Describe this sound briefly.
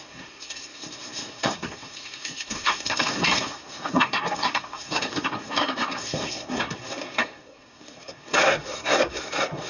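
Chris Reeve Sebenza 21 knife, with an S35VN steel blade, shaving curls off a wooden board in repeated strokes.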